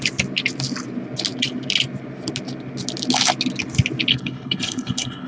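Trading-card pack wrappers crinkling and tearing as they are opened by hand: a quick, irregular run of short crackles.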